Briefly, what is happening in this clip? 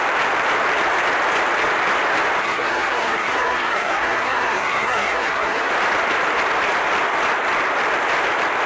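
Audience applauding, loud and dense.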